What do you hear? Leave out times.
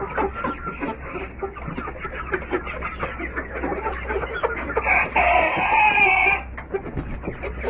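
A flock of black Australorp hens clucking continuously while feeding. Three louder, drawn-out calls stand out.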